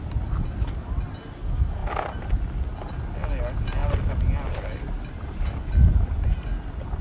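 Wind buffeting the microphone in uneven low gusts, with faint voices of people in the background.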